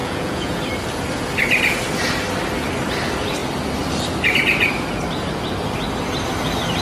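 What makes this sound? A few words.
bulbul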